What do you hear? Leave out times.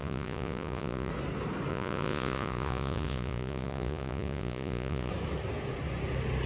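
Street traffic.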